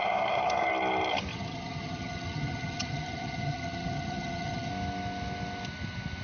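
Small electric water pump of an egg incubator's automatic water refill running: loud for about a second and a half, then a steadier, quieter hum while water fills the humidity reservoir, with a short click about three seconds in. It cuts off suddenly about six seconds in as the float in the reservoir has risen.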